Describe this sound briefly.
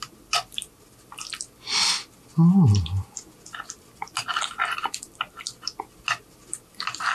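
Close-miked chewing and wet mouth sounds of a person eating spaghetti and meatballs, with many sharp clicks and smacks.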